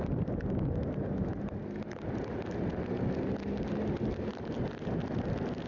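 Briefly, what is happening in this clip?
Wind rushing over the microphone while a 2007 Triumph Sprint ST 1050 motorcycle is ridden at road speed. Its three-cylinder engine runs steadily underneath the wind.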